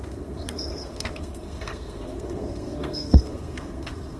Ford, Laverstock, UK - 024 Birds and rain
Salisbury, UK